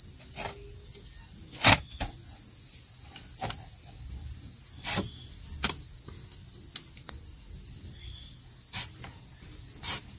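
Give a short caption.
A steady, high-pitched insect drone, like a cricket, runs on without a break. Over it come sharp knocks at irregular intervals from bamboo strips being struck and handled.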